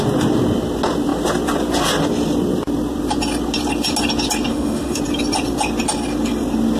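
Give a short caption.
A metal spoon clinking now and then against a ceramic cup.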